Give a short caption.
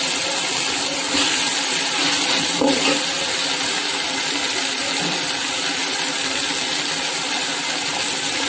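Sliced onions, green chillies and ginger-garlic paste sizzling steadily in hot oil in a steel pot.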